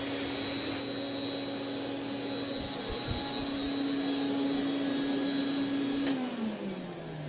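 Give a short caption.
1949 Electrolux Model XXX canister vacuum running, a steady motor hum under a strong rush of air.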